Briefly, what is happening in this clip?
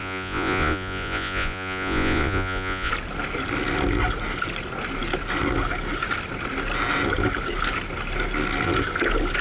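Water splashing and gurgling along a canoe's hull as it is paddled, close to the bow.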